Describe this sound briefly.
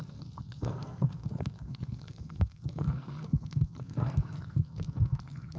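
Water heard through a camera held underwater: a low muffled rumble of moving water that swells and fades irregularly, with many small clicks and crackles.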